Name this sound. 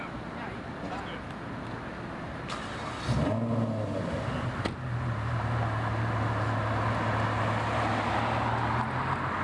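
car engine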